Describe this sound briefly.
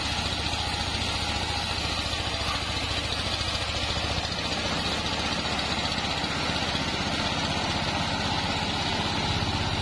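Bandsaw mill sawing lengthwise through a sengon log: a steady low drone from the mill's drive with the hiss of the blade cutting, even all the way through.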